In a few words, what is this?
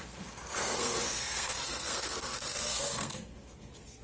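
vinyl plank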